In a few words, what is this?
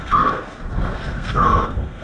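human gasping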